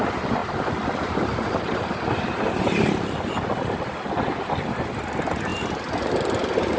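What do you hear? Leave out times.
Motor scooter riding along a road: the engine running steadily under wind and tyre noise.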